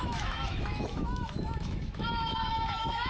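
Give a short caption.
Overlapping shouts and calls from youth baseball players and spectators around the field.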